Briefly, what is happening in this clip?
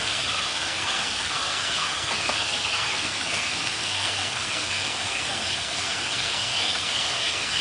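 A few soft rustles and knocks.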